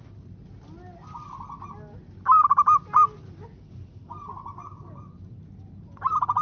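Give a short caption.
Zebra dove cooing.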